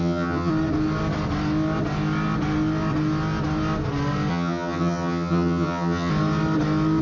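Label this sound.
car engine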